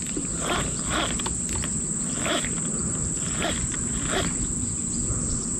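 Steady high-pitched insect drone, with about six faint short sounds scattered through it.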